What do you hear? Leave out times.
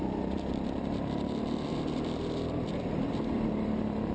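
Rental go-kart's small engine running under load.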